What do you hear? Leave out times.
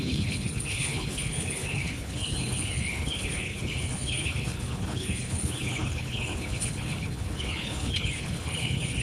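Several birds singing and chirping continuously.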